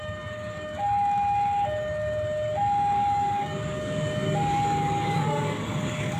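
Railway level-crossing warning alarm from a pole-mounted loudspeaker, alternating a higher and a lower tone about once a second. From about four and a half seconds in, the low rumble of a diesel locomotive builds as it passes over the crossing.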